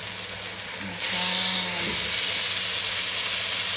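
Hot oil, onion and tomato sizzling in a pot as raw meat chunks go in; the sizzle gets suddenly louder about a second in as more pieces hit the pan.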